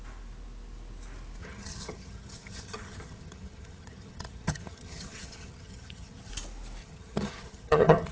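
Wire strippers cutting and stripping the insulation off a red wire: a few faint snips and clicks, with a brief louder sound near the end.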